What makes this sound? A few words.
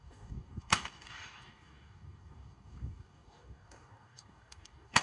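blank pistol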